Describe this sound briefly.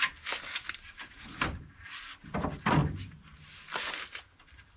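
A welded metal front-end frame being fitted onto a Citroen AX's front: a string of irregular thunks, knocks and scrapes as it is pushed against the bodywork and into place.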